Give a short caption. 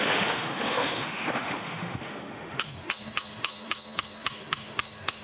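Heavy tent fabric rustling as it is handled and stretched.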